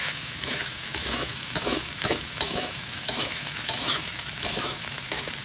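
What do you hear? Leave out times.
Garlic fried rice with egg sizzling in a metal wok while a metal spatula stirs and tosses it, with frequent quick scrapes and clicks of the spatula against the pan over a steady hiss.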